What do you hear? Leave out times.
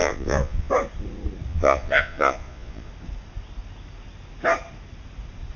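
A dog barking repeatedly, in quick runs of three or four barks.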